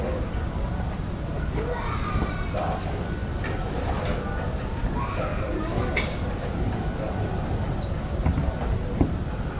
one minute for this corner: Za tremi ribniki and Sprehajalna pot
Maribor, Slovenia, 25 August 2012, 20:51